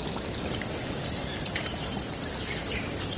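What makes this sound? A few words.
insects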